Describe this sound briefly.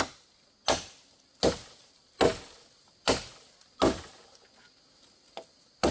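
Wood being chopped with a blade.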